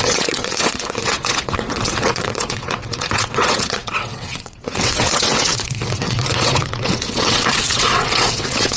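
Plastic snack wrappers crinkling and rustling as packets are handled and shifted in a box, with a brief lull about four and a half seconds in.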